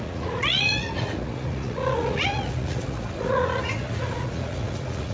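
Domestic cat meowing three times, about a second and a half apart; each call rises and falls in pitch, and the first is the loudest. A steady low hum runs underneath.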